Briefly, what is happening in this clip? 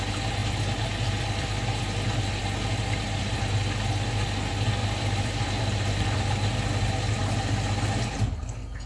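Bosch front-loading washing machine running a hot drum-cleaning wash: a steady motor hum with water sloshing in the turning drum.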